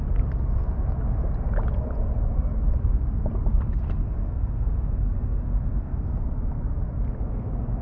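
Steady low rumble of wind buffeting the microphone at the water's edge, with a few faint scattered clicks.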